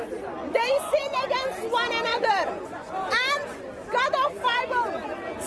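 Speech: a woman talking without a break.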